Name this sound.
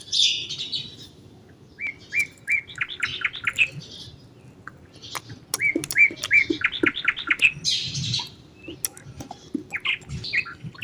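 bird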